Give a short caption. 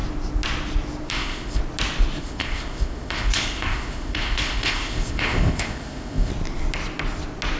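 Chalk tapping and scratching on a chalkboard as words are written, in short irregular strokes.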